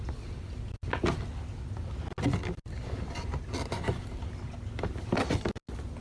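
Cats scuffling with toys and a cardboard toy box on carpet: four short, quiet rustling and scraping bursts.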